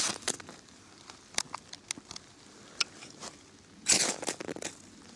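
A ferrocerium rod (firesteel) scraped hard with the spine of a Muela Kodiak knife: two quick rasping strikes, one right at the start and another about four seconds in, with a few light clicks and taps between them.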